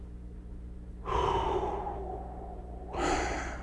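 A man sighing heavily: a long breath out about a second in, then a second, shorter breath near the end, over a faint steady low hum.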